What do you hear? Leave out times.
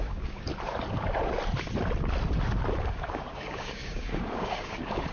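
Wind rumbling on the microphone, with irregular splashing of water from wading through shallows.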